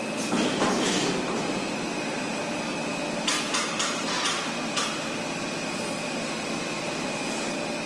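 High-speed stretch film production line running: a steady machine drone with a high whine. Sharp knocks break through about a second in, then five more in quick succession around the middle.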